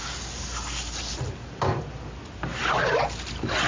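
Wet plastic cutting board being scraped and wiped, two rubbing swells near the end, with one sharp knock about one and a half seconds in.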